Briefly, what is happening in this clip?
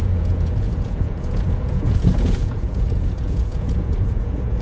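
Car engine and road noise heard from inside the cabin while driving, a low drone that swells and eases several times.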